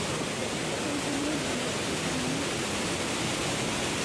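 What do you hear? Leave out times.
Waterfall rushing steadily into a rocky swimming-hole pool, a loud, even hiss with no breaks.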